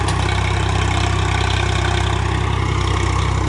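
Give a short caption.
Farm tractor's diesel engine running steadily under load while it drives a rotary tiller through dry soil.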